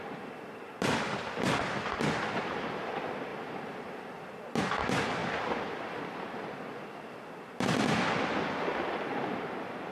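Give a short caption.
Morena Fireworks aerial shells bursting in a slow series.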